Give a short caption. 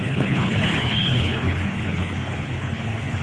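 Steady road traffic noise: the mixed rush of passing vehicles in a town street, swelling a little now and then.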